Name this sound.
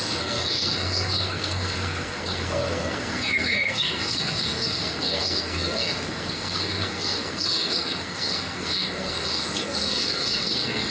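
chirping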